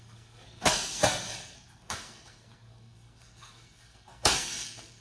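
Medicine balls hitting hard, four sharp thuds that echo in the gym: two close together about half a second in, a softer one a second later, and another loud one near the end.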